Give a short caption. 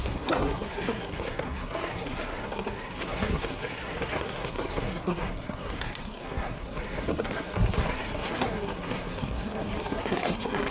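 Mountain bike being ridden on a snowy, muddy singletrack trail: continuous tyre and trail noise with scattered clicks and knocks from the bike over rough ground.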